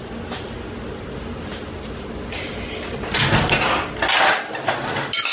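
Kitchen handling noise over a low steady hum: about halfway through come three short scrapes and clatters of dishes or containers, the last the loudest.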